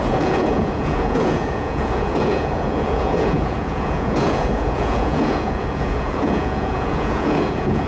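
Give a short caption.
Passenger train running along the track, heard from inside the car.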